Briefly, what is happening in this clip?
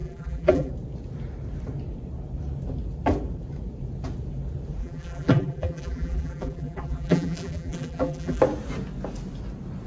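Footsteps on a wooden practice staircase: about a dozen irregularly spaced knocks as a person steps up and down it one foot per step.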